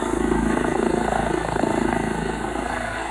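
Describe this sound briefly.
Airbus H135 helicopter hovering and setting down: a steady, loud rush of rotor and turbine noise.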